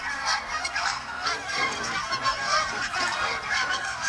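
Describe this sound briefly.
A large flock of Canada geese honking overhead, many calls overlapping without a break.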